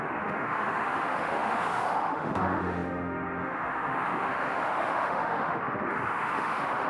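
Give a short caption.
Airbus A330-300 jet engines on final approach and landing.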